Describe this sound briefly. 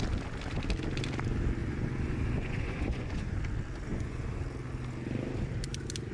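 Mountain bike riding noise.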